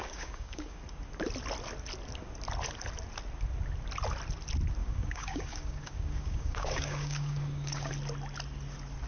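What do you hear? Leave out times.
Paddle strokes beside an inflatable kayak on calm water: irregular splashes and drips as the blades dip in and lift out.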